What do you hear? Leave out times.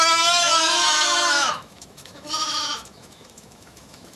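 Young Zwartbles lambs bleating at bottle-feeding time.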